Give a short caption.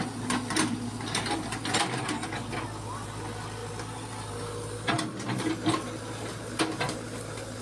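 Small tracked excavator's diesel engine running steadily, with repeated clanks, knocks and scraping as its bucket digs into soil and roots.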